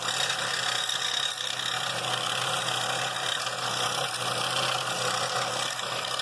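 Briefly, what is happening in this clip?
Scroll saw running and cutting through a walnut bowl ring: a steady motor hum under the rasp of the reciprocating blade in the wood.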